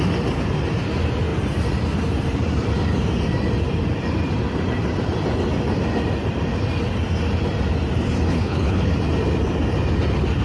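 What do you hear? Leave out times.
A freight train of steel-hauling coil cars and flatcars passing close by. Its wheels and cars make a steady rumble, with repeated clickety-clack as the wheels cross rail joints.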